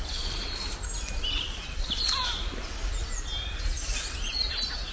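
Outdoor ambience: several short bird chirps and calls over a low, steady rumble.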